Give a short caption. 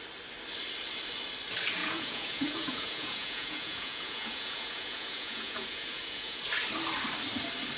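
Kitchen faucet running into a bowl of raw chicken wings as they are rinsed, the flow getting stronger in steps.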